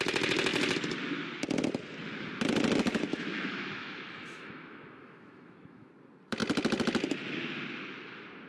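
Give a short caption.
Automatic gunfire.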